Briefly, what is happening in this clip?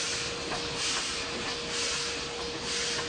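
GWR 4575 class small prairie tank engine 5542 pulling away under steam.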